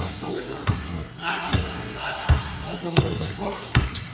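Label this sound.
basketball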